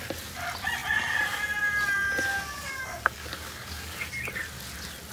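A rooster crowing once: one long call of about two seconds, ending with a slight drop in pitch. A single sharp knock follows just after.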